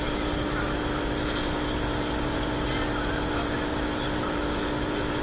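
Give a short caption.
Historic Basel tram running steadily: an even rumble of the moving car with a constant hum held at one pitch throughout.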